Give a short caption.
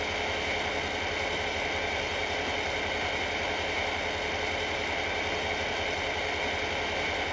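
Steady mechanical running noise: an even rush with a constant hum and whine.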